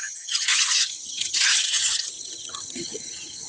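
A document's sheets rustling and crinkling as they are handled and opened, in two short bursts, one about half a second in and one around one and a half seconds in.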